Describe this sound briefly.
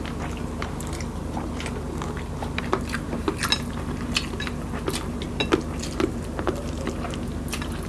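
Close-miked chewing and biting of braised chicken adobo and rice.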